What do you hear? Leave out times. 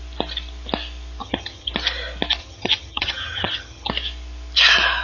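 Metal spoon clicking and scraping against the inside of a large cardboard ice-cream tub as the last of the ice cream is dug out from near the bottom.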